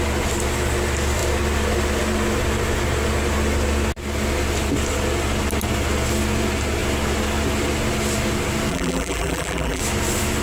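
Steady mechanical hum, of the kind a room fan or air conditioner makes, with a few light clicks and rustles of a tablet and its plastic-wrapped box being handled. A sharp double click comes about five and a half seconds in, and the sound cuts out for an instant shortly before it.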